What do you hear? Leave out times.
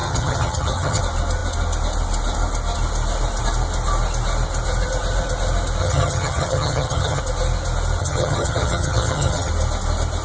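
1963 Chevrolet C10 pickup's engine idling steadily, a low even rumble.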